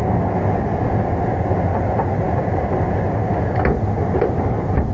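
Three sharp knocks about half a second apart near the end, the last the loudest, over a steady low rumble: the furnace's filter cabinet being closed up after a filter check.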